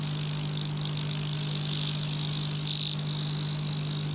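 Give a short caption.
Steady low hum of a hot-air heater's fan blowing under a phone circuit board to melt the solder on the charging socket, with patches of higher hiss now and then.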